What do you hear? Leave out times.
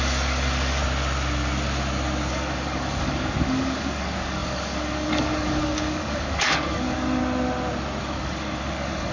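Caterpillar E110B excavator's diesel engine running steadily under load while digging. Shorter higher tones come and go as the arm and bucket work. A few sharp knocks cut through.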